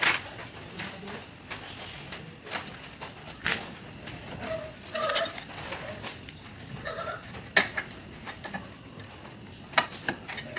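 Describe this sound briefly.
Scattered clicks and taps of a hand screwdriver driving a screw to fasten an air conditioner's inverter control board and its plastic housing back in place. A steady high tone and short repeated high chirps sound in the background.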